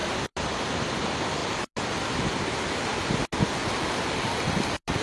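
Fast mountain stream rushing over boulders: a steady wash of water noise, broken by short dropouts about every second and a half.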